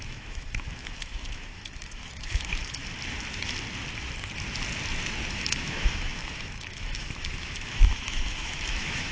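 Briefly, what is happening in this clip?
Snowboard sliding through deep powder snow.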